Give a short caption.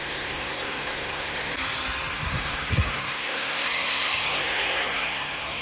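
Angle grinder with a wire cup brush scrubbing the bark and surface of an old tree trunk: a steady motor whine under a harsh scratching hiss, shifting abruptly in tone several times.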